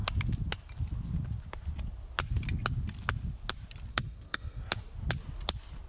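Old clay brick being struck repeatedly with another brick to knock a lump off its underside: sharp knocks, about two to three a second, over a low rumble.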